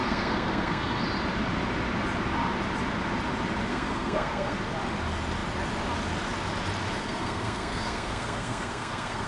Neue Maastrichter Str., Köln - bird, train, street ambience
early morning street ambience, a bird in the tree, a train passes-by
(Sony PCM D50)
3 March, 18:35